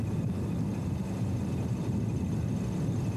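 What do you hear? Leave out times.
Steady low rumble of a truck engine idling, with no change in pitch.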